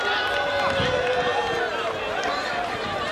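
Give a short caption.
Football stadium crowd: many voices shouting and chanting at once, with a few long held notes in the mix.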